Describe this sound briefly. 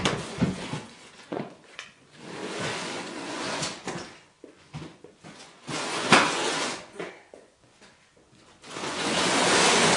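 A heavy cardboard box holding a drill press being dragged and shoved across a concrete floor in repeated heaves.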